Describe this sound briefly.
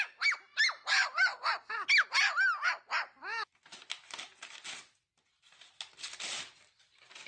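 Parrot calls: a peach-faced lovebird gives two short high chirps.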